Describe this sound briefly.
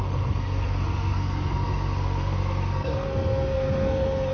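JCB 3DX backhoe loader's diesel engine running steadily while the backhoe arm digs and lifts soil.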